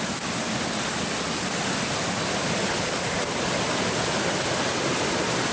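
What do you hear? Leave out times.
Waterfall pouring into a rock pool.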